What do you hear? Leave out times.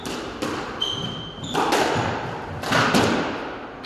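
Squash rally.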